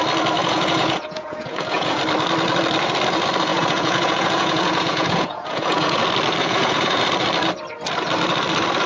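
Domestic sewing machine running at speed, stitching a folded hem, with a fast even rattle of the needle. It stops briefly three times as the cloth is repositioned.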